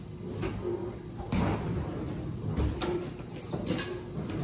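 Kitchen door being shut: a sharp thump about one and a half seconds in, a second knock just over a second later, then a few light clicks.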